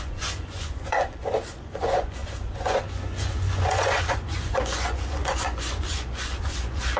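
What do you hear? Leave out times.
Brush scrubbing rusty metal knife parts in a plastic tray of foamy liquid, a run of irregular wet scrapes and knocks as the parts shift against each other.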